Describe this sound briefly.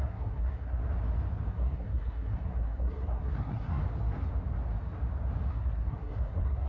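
Freight train rolling along the tracks: a steady low rumble of wheels on rail.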